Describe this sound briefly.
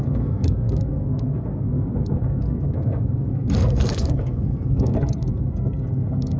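Car interior: a steady low engine hum with light rapid ticking while stopped.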